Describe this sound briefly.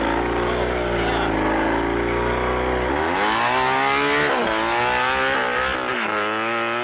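Motorcycle engine of a mini pulling tractor running at low revs.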